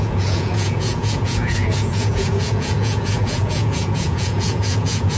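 Hands rubbing briskly through long hair and over the scalp in a head massage: a rhythmic scratchy rustle of about five strokes a second, going on steadily.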